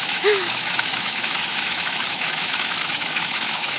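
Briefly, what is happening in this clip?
Steady rush of running water.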